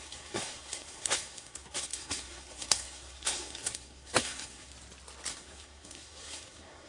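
Footsteps crunching through dry leaf litter and twigs, in irregular sharp cracks and rustles about once or twice a second.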